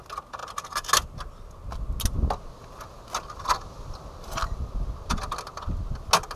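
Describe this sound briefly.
Irregular sharp clicks and light clatter of small plastic and metal parts being handled and pressed into place at a pickup truck's front bumper, as a marker light is refitted, with low dull bumps underneath.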